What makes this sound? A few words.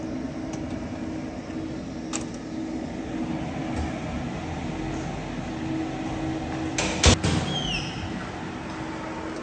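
door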